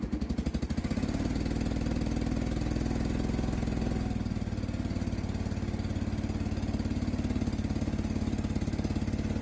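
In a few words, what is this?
tractor engine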